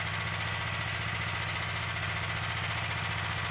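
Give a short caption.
Small fishing boat's engine running steadily with a fast, even beat.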